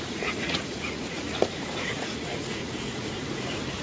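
A dog playing tug on a toy, making a few faint short sounds over a steady outdoor hiss, with one sharp click about one and a half seconds in.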